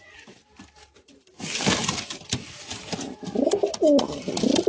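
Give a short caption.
Madrasi pigeons in a wooden nest box.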